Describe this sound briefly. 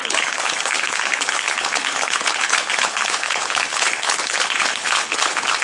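Audience applauding steadily: dense clapping from many hands that keeps an even level without breaks.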